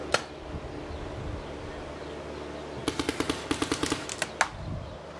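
Paintball markers firing: one shot about half a second in, then a rapid string of about a dozen shots at roughly nine a second around the middle. One more, louder shot closes the string.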